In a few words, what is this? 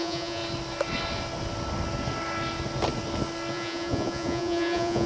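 model airplane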